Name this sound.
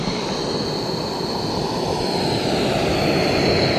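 camp stove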